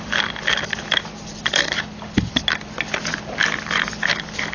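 Hard plastic toy parts clicking and knocking as the screwed-on wheels are worked loose and pulled off a take-apart toy construction vehicle.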